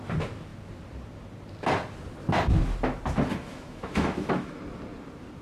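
A series of knocks, clicks and rustles: a rustle at the start, a sharp knock about one and a half seconds in that is the loudest, then a cluster of duller thuds and further knocks through the middle.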